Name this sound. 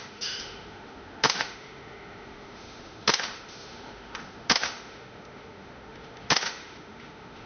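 airsoft rifle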